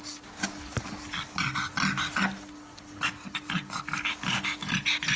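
Black pug bitch in labour panting in quick, noisy breaths, about four a second, with a rough voiced edge.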